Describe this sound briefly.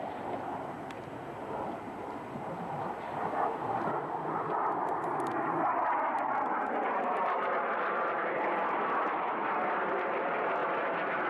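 Jet engines of a pair of military fighter jets passing overhead in formation.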